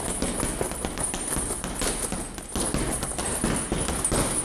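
Boxing gloves striking a heavy punching bag in a steady flurry of punches, about three to four blows a second.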